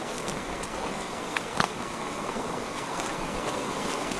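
A small creek running steadily, with brief sharp splashes at irregular moments as a hooked rainbow trout struggles at the surface of the pool.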